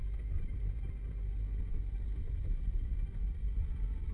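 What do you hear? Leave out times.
Automatic car wash heard from inside the car's cabin: a steady low rumble.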